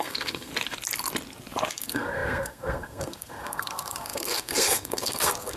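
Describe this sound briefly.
Close-miked chewing of chili cheese fries loaded with chili, beans and melted cheese: irregular mouth clicks and smacks as forkfuls are bitten and chewed.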